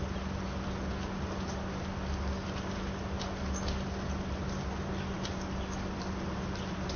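Rain falling onto a wet wooden deck: a steady hiss with many scattered sharp ticks of single drops landing. A steady low hum runs underneath.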